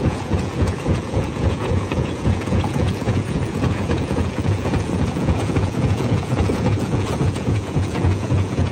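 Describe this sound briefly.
Jaw crusher breaking rocks: a steady heavy mechanical rumble under a dense clatter of stone knocking and cracking.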